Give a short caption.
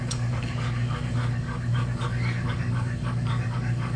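A dog panting steadily and rapidly.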